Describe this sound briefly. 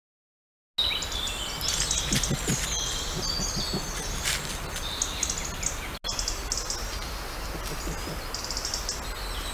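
Songbirds chirping and singing over a steady low rumble.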